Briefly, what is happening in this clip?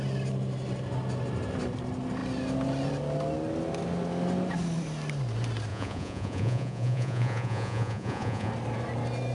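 Car engine being driven hard on a circuit.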